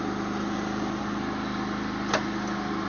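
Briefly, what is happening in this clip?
Portable generator running steadily in full-power mode (eco mode off), with the compressor's water-cooling pump circulating water, a constant hum echoing in a metal shed.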